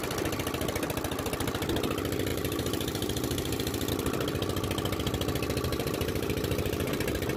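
Wooden fishing boat's engine running steadily at a rapid, even chug.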